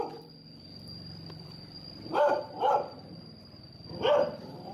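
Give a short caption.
A steady high insect drone.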